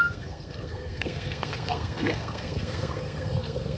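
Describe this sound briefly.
Shallow water sloshing and trickling as a man wades and pushes water across a tank floor with a long-handled squeegee.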